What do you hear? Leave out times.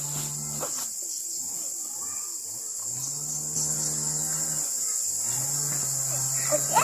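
Small children's high-pitched voices and a woman's voice talking in short exchanges, over a steady faint high hiss.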